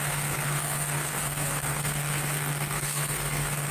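Tomato dhirde batter sizzling on a hot, oiled tawa griddle as it is spread out; a steady, even hiss.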